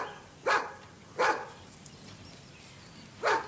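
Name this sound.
dog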